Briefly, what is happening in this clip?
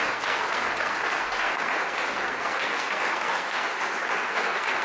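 Audience applause.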